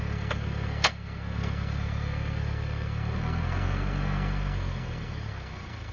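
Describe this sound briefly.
1996 John Deere 3200 tractor's diesel engine running, mostly at idle.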